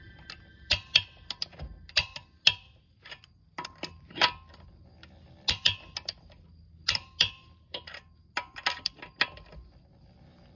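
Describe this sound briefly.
A ratcheting torque wrench tightening wheel lug nuts.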